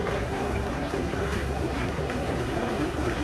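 Steady rainfall: an even hiss of rain with faint scattered drop ticks.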